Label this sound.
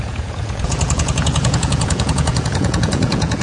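boat engine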